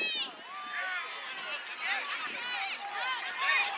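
Several distant voices calling and shouting, overlapping one another, from people around an outdoor soccer field.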